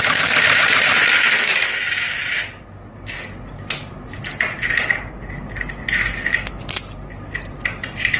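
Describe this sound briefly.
Metal coins clinking and rattling.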